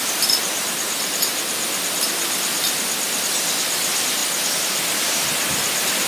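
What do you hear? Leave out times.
Strong wind blowing through trees as a steady rustling hiss, with an insect's fast, high pulsing trill faintly above it.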